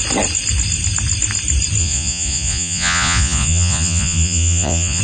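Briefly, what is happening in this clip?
Steady high, pulsing chirring of night insects.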